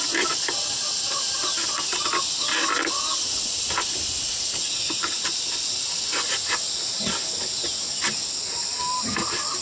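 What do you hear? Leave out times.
A steady, high-pitched insect chorus, with scattered sharp knocks and clatters of bamboo poles being handled and laid onto a log frame.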